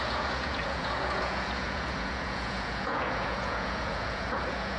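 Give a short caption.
Demolition of a brick building by a crawler crane's grapple: heavy diesel machinery runs steadily.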